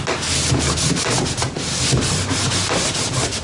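Yellow foam buffer pad rubbing over a painted wood panel, wiping off excess liming wax: a faint, continuous scrubbing.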